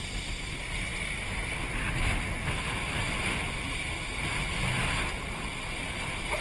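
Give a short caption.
Kiteboard riding across shallow water, heard through the camera housing as a steady hiss of water and spray.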